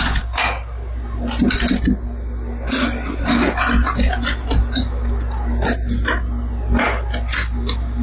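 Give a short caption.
Two metal spatulas chopping and scraping a golden-kiwi ice cream base on the steel plate of a rolled-ice-cream cold pan, in irregular runs of rapid metal taps and scrapes as the base freezes. A steady low hum runs underneath.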